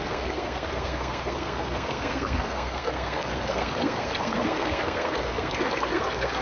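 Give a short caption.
Rushing water of a fast, shallow river rapid, a loud steady rush.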